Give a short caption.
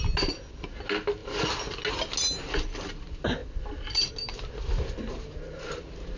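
Metal hand tools, spanners and sockets, clinking and knocking against each other as they are handled.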